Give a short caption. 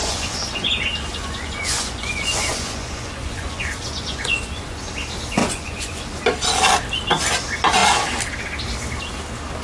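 Chef's knife chopping peppers on a wooden cutting board.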